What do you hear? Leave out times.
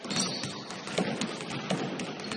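Basketballs bouncing on a hardwood gym floor: irregular thuds from several balls being dribbled and shot.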